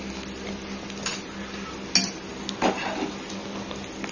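Oil sizzling steadily around a thick onion dosa on an iron tawa, with three sharp clicks of a metal spoon against the pan, about one, two and three seconds in, as idli podi is shaken over it.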